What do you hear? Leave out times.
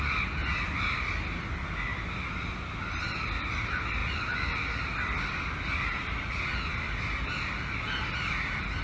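A large flock of crows cawing and calling together in the treetops, a continuous noisy din of many overlapping voices.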